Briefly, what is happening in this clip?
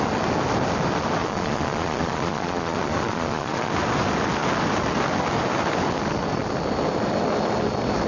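RC flying wing's motor and propeller running steadily, heard from the onboard camera, under heavy wind rush over the microphone.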